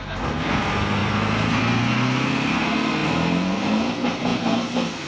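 A motor vehicle engine accelerating hard, its pitch rising steadily for about three seconds, then revving up and down.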